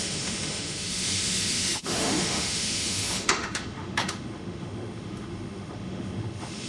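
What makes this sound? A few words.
stair gauge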